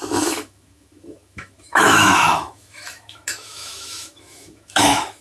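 A man coughing and clearing his throat in several short, breathy bursts, the loudest about two seconds in and another near the end.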